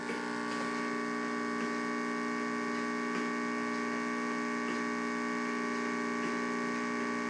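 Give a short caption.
Steady electrical hum made of several fixed tones, coming through a CRT television's speaker between lesson segments.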